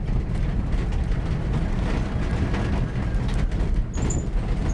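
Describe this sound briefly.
Vehicle driving over a rocky dirt road, heard from inside the cabin: a steady low engine and road rumble with frequent rattling knocks as it jolts over the rocks.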